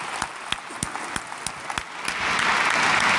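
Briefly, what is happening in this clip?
Audience applauding.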